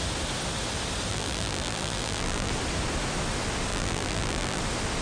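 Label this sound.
pink noise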